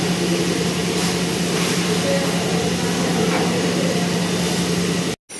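Pressure washer running steadily: a constant motor hum under the hiss of the water jet as a scooter is washed. It cuts off suddenly about five seconds in.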